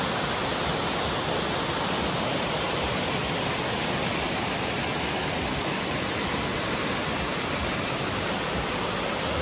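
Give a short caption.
Amicalola Falls, a tall waterfall, pouring down its rock face and cascading over boulders: a loud, steady rush of falling water.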